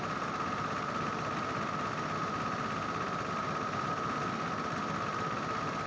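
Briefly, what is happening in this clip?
Mobile rice mill running steadily: its engine and milling machinery make a constant drone with a steady high whine, while milled rice streams out of the chute.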